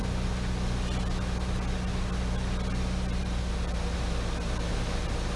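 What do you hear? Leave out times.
Piper PA-28's single piston engine and propeller droning steadily, heard inside the cabin over the hiss of airflow.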